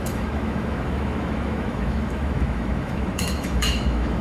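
Chopsticks clinking against a bowl of udon noodles while eating: a light clink at the start and two more about three and a half seconds in, over a steady low hum.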